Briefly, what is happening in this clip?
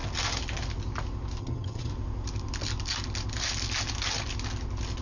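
Trading-card pack wrappers being torn open and crinkled, with cards handled, in short scattered bursts and clicks.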